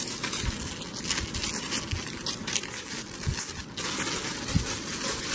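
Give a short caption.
Clear plastic bag crinkling and rustling as it is handled and pulled off an internal DVD drive, with a few soft knocks.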